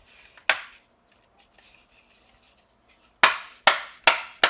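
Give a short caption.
Plastic bottom cover of an HP Omen 17 laptop snapping onto the chassis: sharp clicks in quick clusters as the clips are pressed home along the edges.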